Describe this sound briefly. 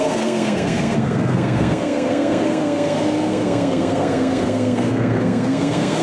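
Mud truck engines revved hard again and again as the trucks plow through a flooded mud pit.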